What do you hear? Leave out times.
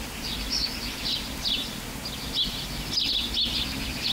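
Small birds chirping over and over.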